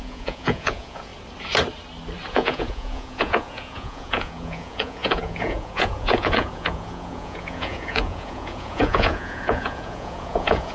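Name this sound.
plastic cover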